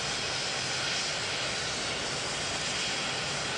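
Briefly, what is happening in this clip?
Turbine helicopter running on the ground with its rotors turning: a steady rush of rotor and engine noise with a faint whine, holding level.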